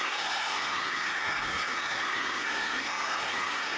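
Handheld electric heat gun running steadily, blowing hot air to dry a wet plastic bumper.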